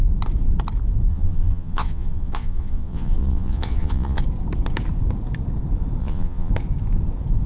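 Sharp, irregular clinks of stones knocking together, roughly one or two a second, over a steady low rumble: chunks of iron ore being picked up and dropped into sacks.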